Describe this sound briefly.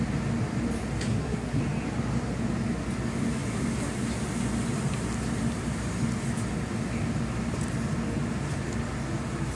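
A South Shore Line electric commuter train running along, heard from inside the car as a steady rumble of wheels and running gear.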